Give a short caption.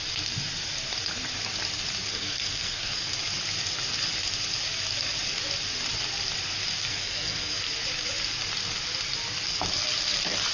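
Slivered garlic sizzling in hot oil in a non-stick wok, stirred with a wooden spatula.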